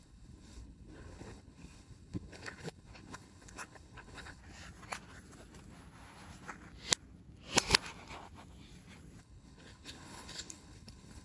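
Cardboard packaging handled by gloved hands: faint rustling and sliding of the paper box and sleeve, with a few sharp taps about six and a half and seven and a half seconds in.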